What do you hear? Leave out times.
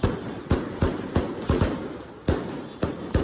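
Fireworks going off.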